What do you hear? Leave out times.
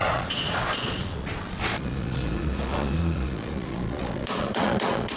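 Hand hammer striking a steel chisel, chipping at concrete and tile with ringing metallic blows.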